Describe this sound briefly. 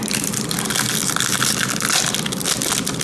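Crinkling and crackling of a foil trading-card pack wrapper being handled.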